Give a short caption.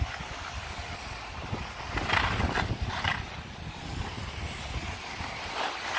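Wind rushing over the microphone during a fast downhill run on a groomed ski slope, with the hiss and scrape of edges carving packed snow.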